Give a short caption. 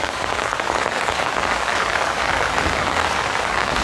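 Heavy rain falling steadily, a dense hiss of countless drops hitting the ground and nearby surfaces.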